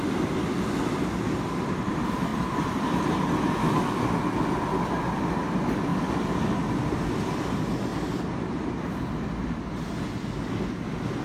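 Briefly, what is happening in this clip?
R68A subway train pulling into the station and rolling along the platform.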